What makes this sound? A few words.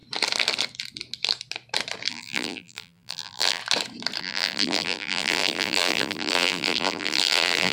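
card pack wrapper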